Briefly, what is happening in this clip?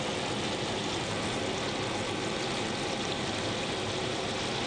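Chicken pieces deep-frying in hot oil in a cast-iron skillet: a steady, dense sizzle of bubbling grease.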